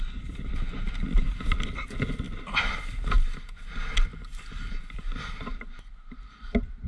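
Handling and movement noise on action cameras carried by a crouching airsoft player: an uneven low rumble with scattered clicks and knocks as the camera-mounted rifle is set down on the grass and moved about.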